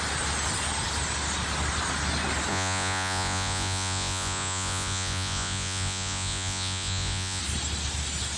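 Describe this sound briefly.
Steady road traffic noise: a continuous low rumble with hiss on top, no breaks or single events standing out.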